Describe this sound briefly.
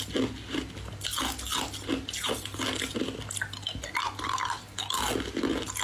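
Ice being bitten and chewed.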